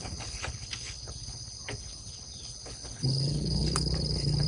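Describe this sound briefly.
A steady high insect chorus with scattered knocks, clicks and rustles of bamboo poles being handled and bound to a fence post.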